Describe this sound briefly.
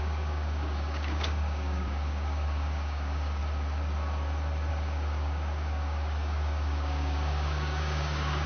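Hitachi EX30 mini excavator's diesel engine running steadily under load as it digs and dumps soil, its pitch shifting slightly now and then. A few short knocks.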